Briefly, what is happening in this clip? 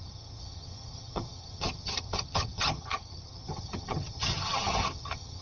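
Ratchet wrench clicking in short, rapid runs again and again, working the three nuts that hold a new side mirror to a pickup's door.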